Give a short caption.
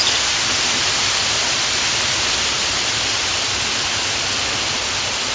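Steady rushing of a waterfall.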